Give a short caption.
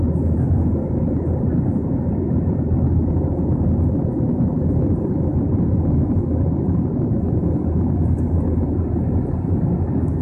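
Airbus A321 cabin noise in flight, heard from a window seat by the wing: the steady roar of the jet engines and rushing air.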